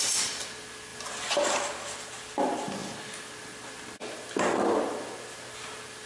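Preformed curved drywall panels being set down and knocked against one another on a concrete floor: four sharp knocks a second or two apart, each trailing off in the room's echo. A faint steady hum runs underneath.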